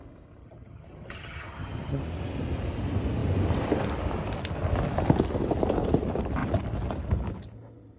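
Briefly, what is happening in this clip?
Subaru Forester Wilderness driving through a deep puddle on a gravel track: water splashing and spraying.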